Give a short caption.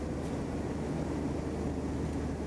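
Cabin noise of an Airbus A340-500 on the ground: its Rolls-Royce Trent 500 engines running at idle, heard inside the cabin as a steady low hum and rumble.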